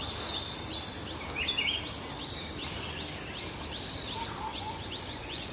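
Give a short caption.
Forest ambience: a steady high-pitched insect drone.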